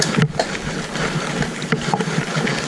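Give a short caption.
Mountain bike ridden over a dirt and stone track: wind rumbling on the microphone, with tyre noise and the bike's clicks and rattles over rough ground.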